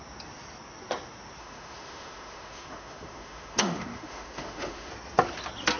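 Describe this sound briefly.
Craftsman riding lawnmower's 12 HP engine running steadily under way.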